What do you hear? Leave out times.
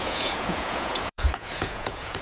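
Cleaver chopping pieces of snake on a wooden chopping block.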